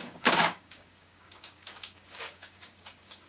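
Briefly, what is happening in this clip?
Blue transport tape being peeled off a printer's plastic casing: several short tearing rips.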